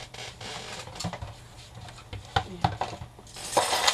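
Thin steel craft cutting dies clinking against each other as they are handled and set aside, with a few separate sharp clicks and a brief rustle near the end.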